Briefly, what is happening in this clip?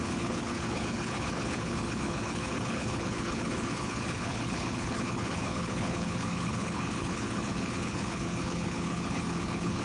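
AF high-pressure oil-free air compressors, 355 kW machines rated for 40 bar, running at full load: a loud, steady machinery drone with several steady hum tones over a fast low throb.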